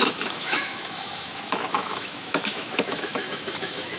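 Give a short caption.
Scattered faint clicks and smacks.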